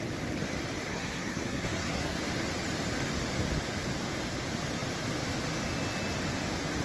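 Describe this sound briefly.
Fast mountain stream rushing over a boulder-strewn bed.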